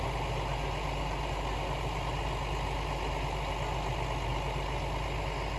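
JR Kyushu KIHA 220 diesel railcar's engine idling steadily while the railcar stands at the platform.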